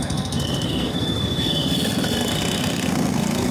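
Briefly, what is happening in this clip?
Motor vehicle engine running on the move amid road traffic, its pitch rising and falling.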